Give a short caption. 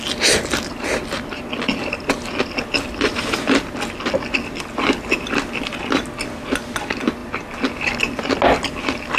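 Close-up crunching and chewing of crispy fried chicken skin: irregular sharp crunchy bites throughout.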